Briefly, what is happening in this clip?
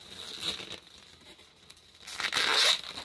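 Long latex modelling balloons being handled and twisted by hand: a series of short rubbing sounds of rubber on rubber and fingers.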